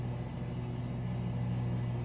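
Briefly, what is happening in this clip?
Engine of a zero-turn riding mower running steadily under way, heard from the operator's seat.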